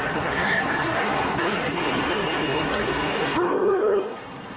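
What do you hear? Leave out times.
Amtrak California bilevel passenger cars rolling past slowly with a steady rumble and wheel clatter.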